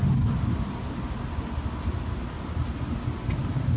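Crickets chirping in a steady, even rhythm of about four high chirps a second over a continuous higher trill, with a faint low rumble underneath.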